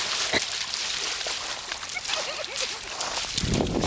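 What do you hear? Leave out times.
A dog splashing and wading through shallow water at the shoreline.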